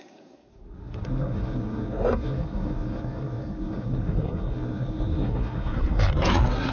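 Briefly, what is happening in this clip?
Car cabin noise from a dashcam, with engine and tyre noise on a snowy road.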